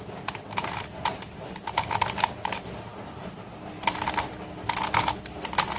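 Plastic face-turning octahedron puzzle being twisted by hand: quick clusters of clicks and clacks as its faces turn, with short pauses between moves.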